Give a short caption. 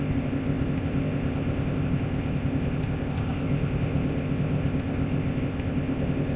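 New Holland tractor's diesel engine running steadily while the tractor pushes a front snowplow blade through snow.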